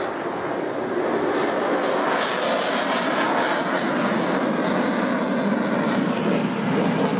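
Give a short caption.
Jet engine noise of an F-22 Raptor fighter, its twin Pratt & Whitney F119 turbofans, as it flies overhead.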